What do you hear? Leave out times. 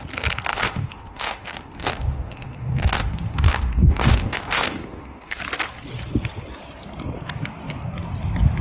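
Thin, papery birch bark being peeled off the trunk by hand.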